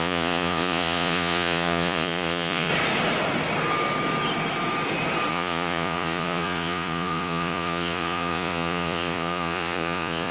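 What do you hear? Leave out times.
Jet engine noise from a Lufthansa Boeing 747-8, a loud steady roar that slowly fades.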